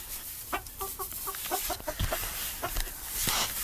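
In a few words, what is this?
chicken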